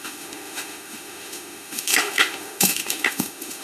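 Plastic fingerboards clicking and clacking against each other in a wooden box as a hand rummages through them. Faint handling at first, then a couple of sharp clicks about halfway and a few lighter ones soon after.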